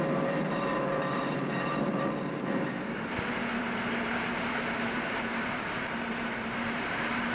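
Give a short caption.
Union Pacific 9000-class steam locomotive standing in the roundhouse yard: a steady hiss with held humming tones.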